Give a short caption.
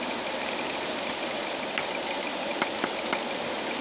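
Steady high-pitched chirring of crickets or bush-crickets.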